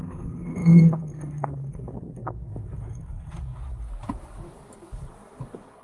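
Riding noise of an Engwe Engine Pro e-bike on the move: low rumble with scattered clicks and rattles, growing quieter near the end. About half a second in, a short loud pitched blare stands out above it.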